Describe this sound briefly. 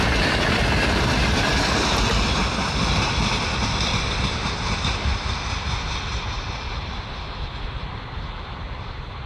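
Loaded freight wagons rolling past close by, their steel wheels rumbling and clattering over the rail joints.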